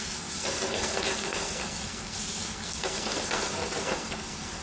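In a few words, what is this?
frying food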